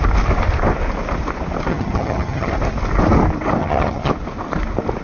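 Mountain e-bike riding down a forest trail: wind buffeting the microphone over the crunch and rattle of tyres on loose dirt and stones, with many sharp clicks and knocks.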